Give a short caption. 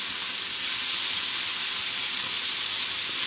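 Marinated chicken pieces sizzling steadily in hot oil on a flat tawa griddle as they fry.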